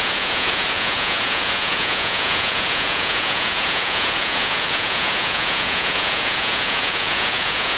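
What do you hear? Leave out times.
Loud, steady static hiss from an FPV video receiver's recording with no signal coming in.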